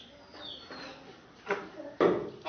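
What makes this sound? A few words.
bird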